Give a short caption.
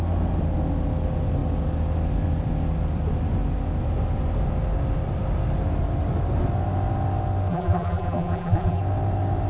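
2007 Mercury 250 hp 3.0-litre EFI V6 two-stroke outboard running steadily at speed on a ski boat, over a rush of water.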